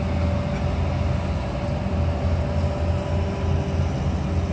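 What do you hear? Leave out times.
Diesel engine of a Hitachi Zaxis 200 hydraulic excavator running steadily under working load as it digs soil, a continuous low hum with steady higher tones over it.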